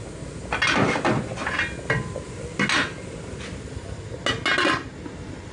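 Aluminium pot lid clattering: several sharp metallic clanks as it is handled, ending with a quick double clank as the lid is set onto the pot about four and a half seconds in.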